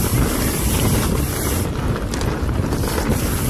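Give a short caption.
Mountain bike rolling fast downhill on a dirt forest trail: a steady rush of wind on the microphone over the rumble of the tyres, with the bike rattling and clicking as it goes over rough ground.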